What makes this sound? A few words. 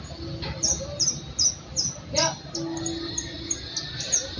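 rooster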